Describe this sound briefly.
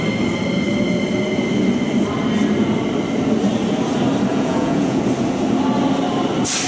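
Blue Keikyu 2100-series electric train pulling out of the platform: its traction motors whine, rising slowly in pitch as it picks up speed, over steady wheel and running noise.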